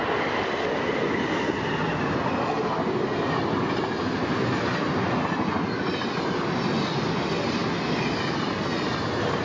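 Amtrak passenger train, an AEM-7 electric locomotive hauling Amfleet coaches, passing close at speed: a loud, steady rush of wheels on rail with clickety-clack over the rail joints. Thin high whines slide down in pitch from time to time.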